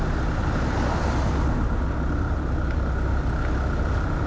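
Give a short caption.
Steady low rumble and road noise of a vehicle driving along at an even pace.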